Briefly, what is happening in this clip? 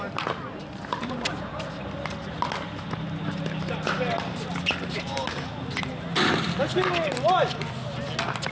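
Pickleball paddles hitting the hard plastic ball and the ball bouncing on the court across several courts.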